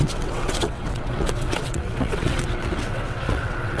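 A bus engine running, heard from inside a double-decker bus, a steady low rumble with frequent light clicks and knocks on top of it.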